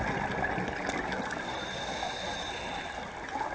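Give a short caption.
Scuba diver breathing through a regulator underwater.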